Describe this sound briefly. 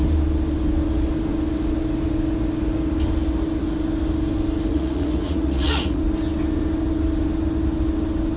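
Okuma LB3000 EX II CNC lathe with its built-in ARMROID robot arm running: a steady machine hum over a low rumble.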